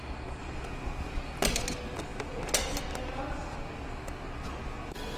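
Plastic retaining clips on a car seat-back cover snapping free as a hose pick pries them loose: two sharp snaps about a second apart, with lighter clicks around them.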